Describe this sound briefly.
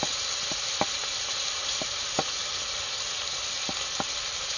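Chopped onions frying in hot oil in a metal pot (sufuria): a steady sizzle with scattered sharp pops and clicks.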